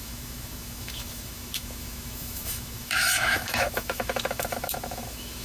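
A light click, then a sudden clatter of a small hard object followed by a rapid run of light ticks, about a dozen a second, fading out over about two seconds.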